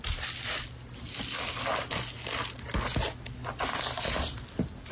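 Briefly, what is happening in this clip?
Plastic shrink wrap on a boxed album being cut with scissors and peeled off.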